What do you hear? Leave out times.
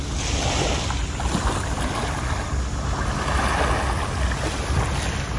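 Small waves lapping and washing onto a sandy shore.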